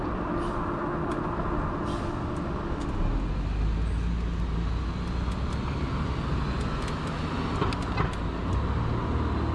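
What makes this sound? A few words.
road noise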